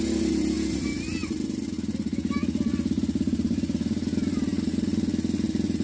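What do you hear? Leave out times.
Motorstar Explorer Z200's single-cylinder air-cooled engine running steadily with a ticking knock ('lagitik'), a sign of worn internal parts such as piston slap.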